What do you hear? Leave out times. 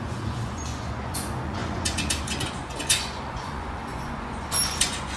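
Scattered clicks, taps and scrapes of hands handling a sheet-metal air-conditioner mounting plate against the wall, over a steady low hum.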